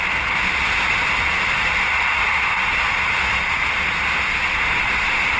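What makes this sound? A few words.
wind noise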